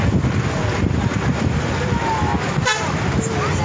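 Wind buffeting the microphone over the rumble of a moving vehicle, with a short horn toot about three seconds in.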